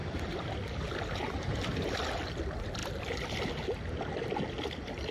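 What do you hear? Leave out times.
Wind on the microphone and small waves lapping, with a hooked largemouth bass splashing and thrashing at the surface as it is reeled in, in many short irregular splashes.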